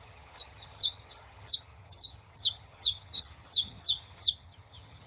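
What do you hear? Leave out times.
Saffron finch singing.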